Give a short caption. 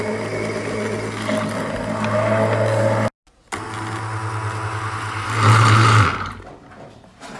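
Handheld immersion blender running in a milky drink in a glass pitcher.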